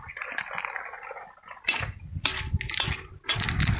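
A few sharp knocks on a steel bowl, each with a brief metallic ring, about half a second apart, starting about halfway through.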